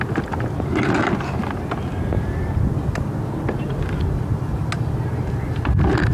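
Kids' battery-powered ride-on toy ATV rolling slowly over asphalt: a steady low hum from its small electric drive with scattered crackles and clicks of its hard plastic wheels on the pavement. Two louder rough scuffs come about half a second in and again near the end.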